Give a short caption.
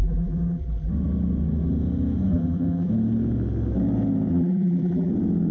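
Diesel semi-truck engines running as tractor-trailers roll by, the engine note rising and falling.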